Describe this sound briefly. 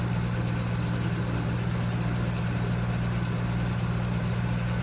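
Antique tractor engine running steadily at one constant speed, a low, even hum with no change in pitch or load.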